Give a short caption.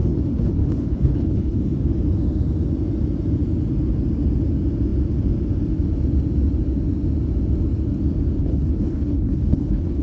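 Cabin sound of a jet airliner on its takeoff roll: a loud, steady low rumble from the turbofan engines at takeoff power and the wheels running on the runway.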